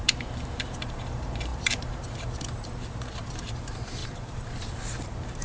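Small scattered clicks and taps as a 10 mm nut is threaded by hand onto the coil pack's stud, over a steady low hum.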